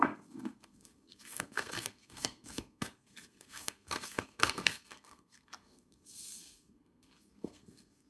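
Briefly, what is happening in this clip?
A deck of oracle cards being shuffled by hand, the cards slapping and sliding against each other in irregular bursts with short pauses.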